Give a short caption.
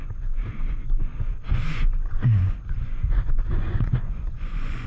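Double-bladed kayak paddle strokes.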